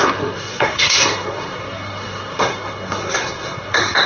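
A wire whisk knocking and clicking against a plastic mixing bowl of batter in a few scattered strokes, the loudest about a second in.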